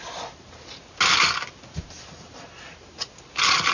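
Small plastic sewing clips being fastened onto the edges of layered cotton fabric: two short scraping rustles, one a little past a second in and one near the end, with a faint click between them.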